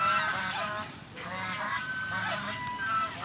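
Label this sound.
animal calls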